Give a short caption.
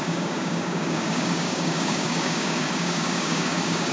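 A vehicle engine idling with a steady low drone.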